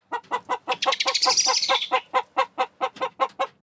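Chicken clucking in a rapid, even run of about six clucks a second, growing louder and then fading out near the end.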